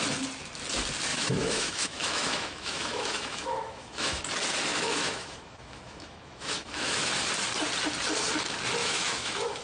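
Rustling and crinkling of packaging and the folded nylon fabric of a Christmas inflatable being pulled from its cardboard box, coming in bursts, with a sharp knock about one and a half seconds in.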